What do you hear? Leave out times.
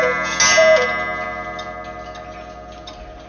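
Large carved Forester's-house cuckoo clock calling the hour.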